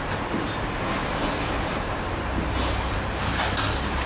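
Steady high-pitched chorus of crickets, with a brief faint scratch near the end.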